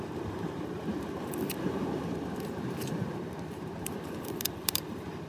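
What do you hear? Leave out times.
Steel tweezers gripping and prying goose barnacles off a rock: scattered sharp clicks and scrapes of metal on shell.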